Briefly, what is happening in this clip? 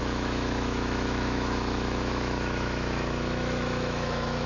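Radio-controlled lawn mower's small engine running steadily as the mower drives away and comes back.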